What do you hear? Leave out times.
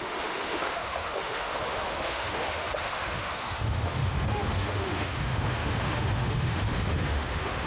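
Small sea waves breaking and washing up the shore in a steady surf wash.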